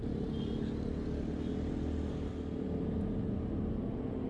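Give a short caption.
Vespa GTS i-get 150 scooter under way, heard from the rider's seat: a steady engine drone with wind and road noise.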